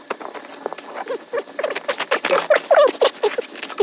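Snow shovelling played back at five times speed: the shovel's scrapes and crunches in the snow come as a fast patter of short clicks. In the second half a man's exclamation, sped up to a high squeaky pitch, is the loudest sound.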